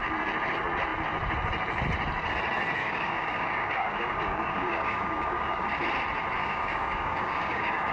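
A mediumwave radio receiver tuned to All India Radio on 1566 kHz over a very long distance: dense static noise with the weak broadcast signal buried in it, muffled and cut off above the voice range, and a steady whistle tone from an interfering carrier.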